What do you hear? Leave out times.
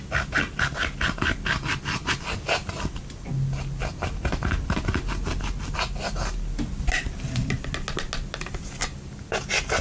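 Pressed eyeshadow scraped and crumbled out of its palette pans with a hand tool.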